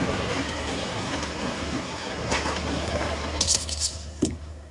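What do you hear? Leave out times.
A car driving up.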